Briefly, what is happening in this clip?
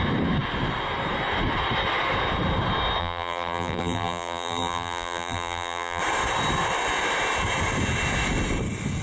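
Boeing 747-400F's four turbofan engines running: a loud, steady rush of jet noise with a thin high whine.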